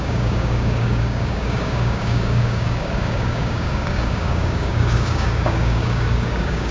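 Steady low hum of a motor vehicle engine running close by, over general street noise.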